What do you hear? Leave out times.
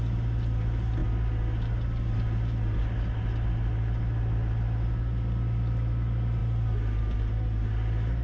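Hyundai HX85A excavator's diesel engine running steadily as the machine digs, with an even low hum.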